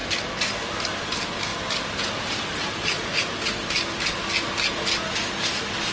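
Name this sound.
knife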